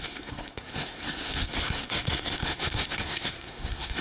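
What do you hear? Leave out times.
Toy packaging crinkling and rustling as action figures are worked out of their boxes, with irregular small crackles and taps throughout.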